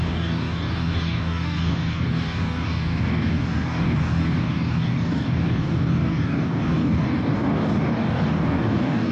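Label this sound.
jet engine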